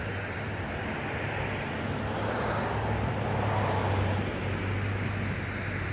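A vehicle engine idling with a steady low hum, while a passing car's road noise swells and fades around the middle.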